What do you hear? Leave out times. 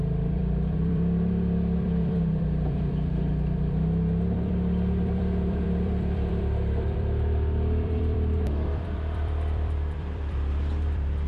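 Polaris RZR Pro XP side-by-side's engine running steadily while driving a rough dirt trail.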